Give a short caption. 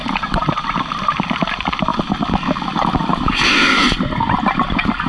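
Scuba diver breathing underwater through a regulator.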